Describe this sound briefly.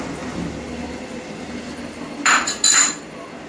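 Buttermilk trickling in a thin stream into a kadai of tempering, a faint steady sound.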